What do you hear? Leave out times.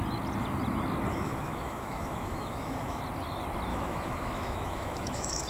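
Steady jet noise of an Air France Airbus A321 on approach and touchdown.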